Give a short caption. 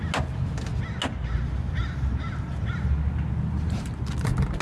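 Driver's door of a 1974 Alfa Romeo GTV being opened and handled.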